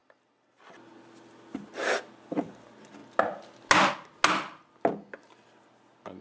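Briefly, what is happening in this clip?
Heavy mallet striking a slot punch, driving it through holster leather backed by a stone slab: a series of sharp knocks, two.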